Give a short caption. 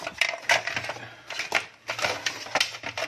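Plastic and metal parts clattering and clicking as an inverter's circuit board, wiring and cooling fan are handled and fitted back into its plastic case.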